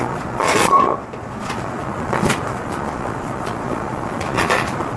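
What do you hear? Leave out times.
A few separate knocks and clanks of metal being handled on a steel workbench.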